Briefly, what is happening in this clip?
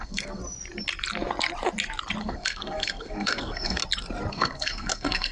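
Close-up eating sounds.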